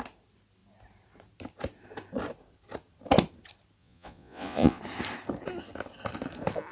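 Scissors cutting and scraping through packing tape on the seam of a cardboard box: scattered small clicks and scratches, a sharper click about three and a half seconds in, and a longer stretch of scraping near the end.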